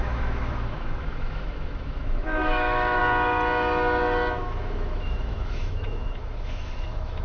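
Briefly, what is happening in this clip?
Heavy truck's diesel engine running at low speed, heard from inside the cab during slow maneuvering.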